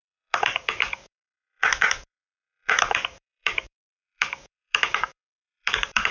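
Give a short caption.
Typing on a mechanical computer keyboard.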